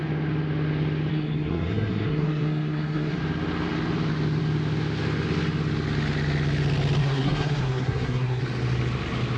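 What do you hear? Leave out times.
Douglas DC-3 Dakota's twin radial piston engines and propellers running as the aircraft rolls along the runway and passes close by: a steady, pulsing low drone.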